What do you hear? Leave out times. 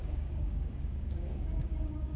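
Low, steady rumble of a car driving slowly, heard from inside the cabin.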